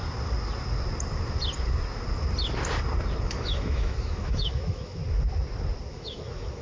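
A steady high-pitched insect trill, with short downward-sliding chirps about once a second and a low rumble underneath. There is a brief whoosh about two and a half seconds in.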